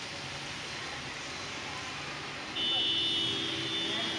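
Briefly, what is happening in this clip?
Heavy monsoon rain and wind making a steady loud hiss.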